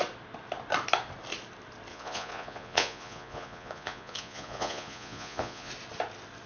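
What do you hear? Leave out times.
Plastic shrink wrap crinkling and tearing as it is stripped off a cardboard trading-card hobby box.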